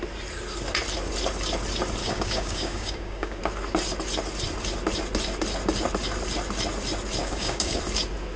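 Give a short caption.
A spoon stirring thick cake batter in a stainless steel bowl: a soft wet churning with irregular sharp clicks and scrapes as the spoon knocks the metal sides.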